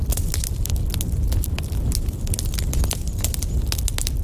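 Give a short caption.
Wood fire in a fireplace crackling, with frequent sharp pops over a low, steady rumble.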